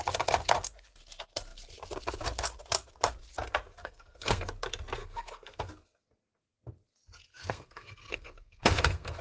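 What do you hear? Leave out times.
Xbox One S motherboard, metal shield and plastic chassis being handled and lifted apart by hand: irregular clattering, scraping and knocking of plastic and metal parts, broken by two short silent gaps.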